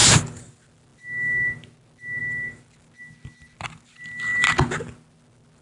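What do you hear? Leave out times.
Hockey trading cards being handled.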